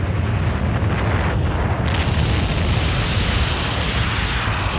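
Avalanche rumbling: a loud, continuous deep rumble with a rushing hiss of snow that swells about two seconds in.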